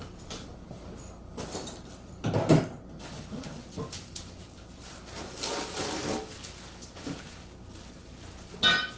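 Steel carrier parts and hardware clinking and knocking as they are handled, with a plastic parts bag rustling partway through. A sharp, ringing metal clink comes about nine seconds in, and the loudest knock just after ten seconds.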